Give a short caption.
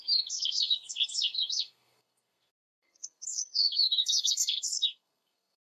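Male double-collared seedeater (corbatita) singing.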